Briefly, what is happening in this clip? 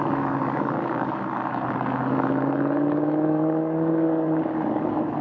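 Sports car engine pulling away under acceleration.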